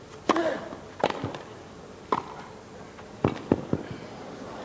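Tennis rackets striking the ball in a grass-court point: a serve about half a second in, a return, then a quick flurry of three hits near the net between about three and a half and four seconds in. Each hit is a single sharp pock against a quiet crowd.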